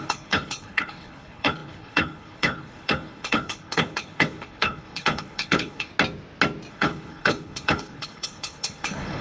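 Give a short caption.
A hammer strikes the steel sprocket of a Komatsu D37EX-22 bulldozer in a long run of blows, each ringing like metal.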